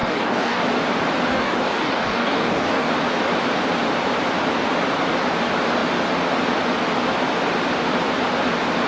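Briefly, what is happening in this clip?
Station platform ambience: a steady, even rushing hiss that does not change, with a Shinkansen train standing at the platform opposite.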